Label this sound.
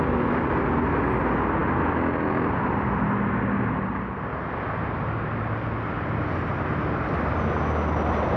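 road traffic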